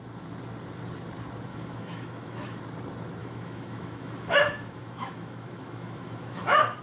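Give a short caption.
A dog barking.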